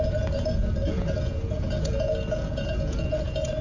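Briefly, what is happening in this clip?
Bells on a flock of sheep ringing and clanking on and on as the flock walks, with many small clicks of hooves on asphalt.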